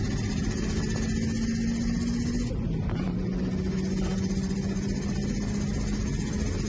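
Turbocharged Subaru Impreza WRX flat-four, fitted with a GT30 turbo, accelerating hard under boost, heard from inside the cabin. The engine note climbs, drops at a gear change about two and a half seconds in, then climbs again through the next gear, with another break near the end.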